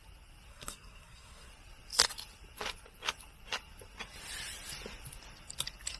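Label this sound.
green onion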